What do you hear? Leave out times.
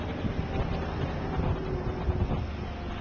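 A vehicle engine running steadily with a low, even hum, with wind noise on the microphone.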